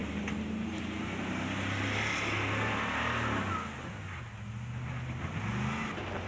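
Pickup truck's engine revving as it drives hard off-road over dirt and grass, its pitch falling and rising several times, with tyres churning up dirt. It gets quieter about halfway through, then revs up again near the end.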